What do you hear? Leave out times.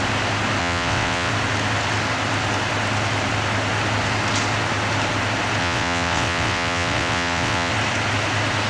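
Steady low hum of an idling vehicle engine under a constant outdoor noise.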